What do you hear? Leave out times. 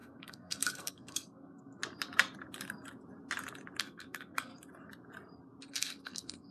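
Plastic LEGO bricks clicking and clattering at irregular intervals as they are picked from a loose pile and pressed onto a LEGO baseplate.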